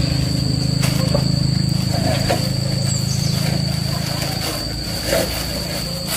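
A low droning hum with a steady pitch that slowly fades away, under a constant high-pitched insect drone, with a few faint clicks.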